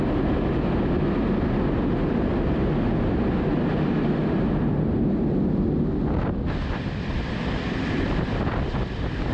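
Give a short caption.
Strong wind buffeting the microphone over a steady low rumble of movement.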